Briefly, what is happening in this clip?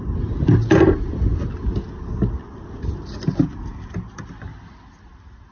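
Tin snips cutting sheet lead, with sharp clicks from the snips' jaws and scattered knocks and rattles as the lead sheet is handled.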